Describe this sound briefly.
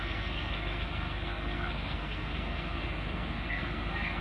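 Small birds chirping in quick clusters of short, high notes over a steady low rumble from a distant diesel train approaching.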